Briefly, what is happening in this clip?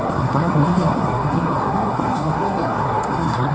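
Occasional light metallic clinks and knocks as metal stovepipe sections are handled and fitted onto a portable wood-burning camp stove, over a steady outdoor background hiss.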